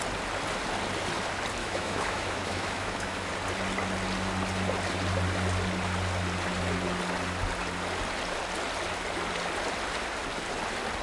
Olsztyn, Łyna, Most Św. Barbary - Lyna river